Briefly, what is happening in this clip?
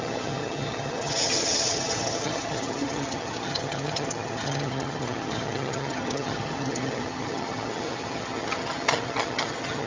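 Hot oil sizzling steadily in a frying pan as banana slices fry.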